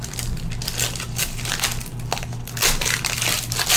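Foil wrapper of a 2016 Panini Spectra football card pack crinkling as it is handled and opened, with louder crackles about three seconds in and at the end.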